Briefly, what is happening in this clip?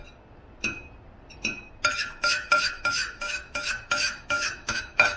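Knife and fork clinking and scraping against a plate while cutting and eating a steak, in bursts of quick clinks with short pauses between.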